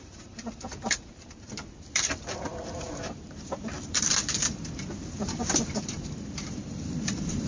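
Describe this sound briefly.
Chickens clucking quietly.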